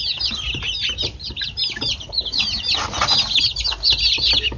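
A brood of young chicks peeping constantly, many short high falling peeps overlapping, with a brief rustle about three seconds in.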